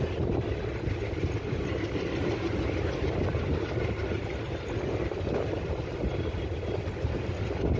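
Twin WDM-3D ALCO diesel locomotives working hard as the train accelerates, heard from a coach window behind them, mixed with the steady rumble of wheels on rail. Two sharp knocks stand out, about half a second in and near the end.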